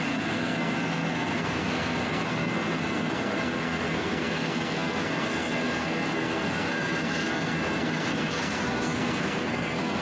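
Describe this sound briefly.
Double-stack intermodal freight train's loaded well cars rolling past close by: a steady, loud rumble of steel wheels on the rails that does not let up.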